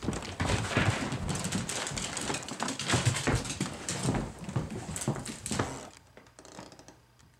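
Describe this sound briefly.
Beagle's claws clicking and scrabbling on a hard floor as it runs about, with knocks and thumps.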